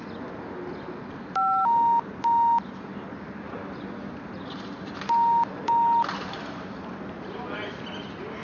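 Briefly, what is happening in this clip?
Touch-tone telephone keypad being dialled.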